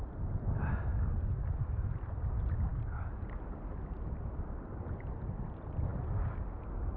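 Choppy surf washing and breaking around a wader, with a steady low rumble of wind on the microphone.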